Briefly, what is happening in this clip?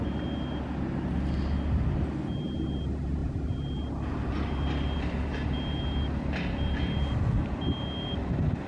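A multi-axle mobile crane driving in street traffic, a loud, even road and engine noise.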